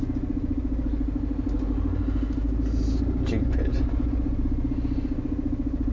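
Iveco Eurocargo lorry's diesel engine running steadily, heard from inside the cab as a low, even drone.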